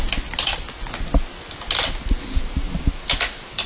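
Computer keyboard keys being typed in short irregular keystrokes while a date is entered in digits.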